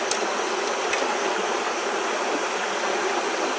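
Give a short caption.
Steady rush of a shallow stream flowing over rocks, with a few faint clicks.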